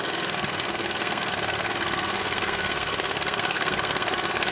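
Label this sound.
impact wrench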